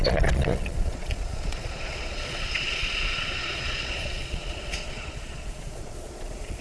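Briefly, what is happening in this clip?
Sea water sloshing and splashing around a camera held at the waterline.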